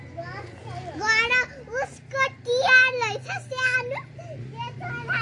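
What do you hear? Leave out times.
Young children's high-pitched voices chattering and calling out in short bursts of speech.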